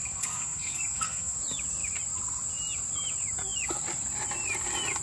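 Chickens peeping and chirping in a run: a string of short, high, falling chirps, about two a second.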